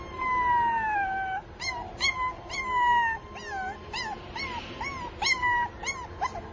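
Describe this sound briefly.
Puppy crying for its mother.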